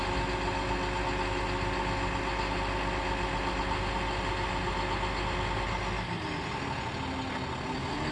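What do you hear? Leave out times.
International MaxForce DT466 turbo diesel running steadily while the Altec aerial boom is operated.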